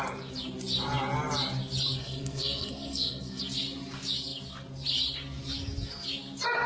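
A dog whining: a falling cry at the start and a wavering, quavering cry about a second in, with louder cries near the end. High chirps repeat in the background over a steady low hum.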